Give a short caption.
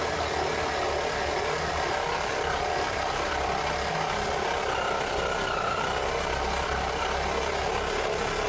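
Small cordless reciprocating saw with a coarse pruning blade cutting through a small tree trunk.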